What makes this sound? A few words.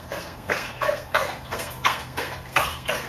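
dog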